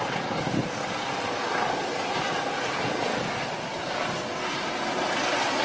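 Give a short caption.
Eurocopter EC135 helicopter lifting off and climbing away, its turbine engines and rotor running steadily.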